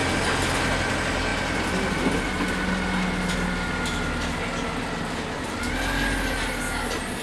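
Dennis Dart MPD single-deck bus's diesel engine and driveline heard from inside the saloon while the bus is driven hard: a steady engine drone with a thin high whine over it. The engine note shifts about two seconds in, and the whine bends upward near the end.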